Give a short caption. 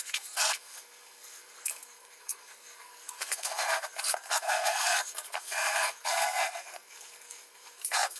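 Hand-work noises at a workbench: scattered sharp clicks and stretches of rubbing and scraping as plastic solar-light caps are handled on a wooden box and a caulking gun is worked to silicone them in.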